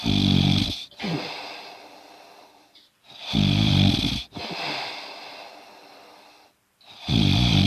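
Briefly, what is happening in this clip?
Snoring in a slow, even rhythm.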